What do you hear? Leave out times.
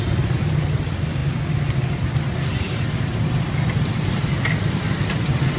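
A motor vehicle engine running steadily nearby, heard as a continuous low hum under street traffic.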